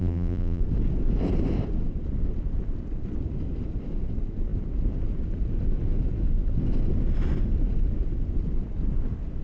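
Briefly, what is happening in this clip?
Wind buffeting an action camera's microphone in paraglider flight: a steady low rumble.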